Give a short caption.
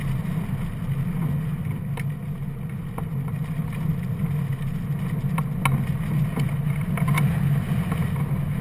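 Steady low rush of airflow buffeting a camera mounted on a hang glider in flight, with a few faint ticks.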